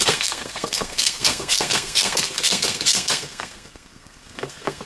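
Rapid, irregular crackling and clicking, like dry leaves and twigs being crushed and shifted among rocks, that dies down to a few scattered clicks after about three and a half seconds.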